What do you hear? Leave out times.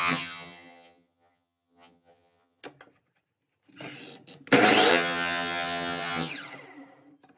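A benchtop table saw runs and cuts a strip of pine.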